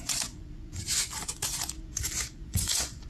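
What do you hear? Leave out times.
Foil trading card packs crinkling and rustling as they are handled, in scattered short bursts.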